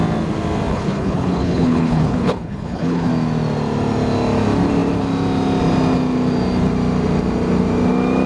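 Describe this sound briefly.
Onboard sound of a McLaren M10B Formula 5000's 5-litre V8 racing at full pace: the engine note climbs and falls over and over with throttle and gear changes, dropping under braking and rising again on the way out of corners, with brief breaks at the shifts.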